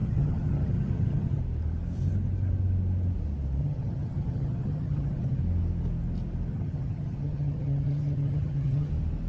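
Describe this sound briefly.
A four-wheel-drive vehicle's engine runs as it drives through soft beach sand, heard from inside the cab.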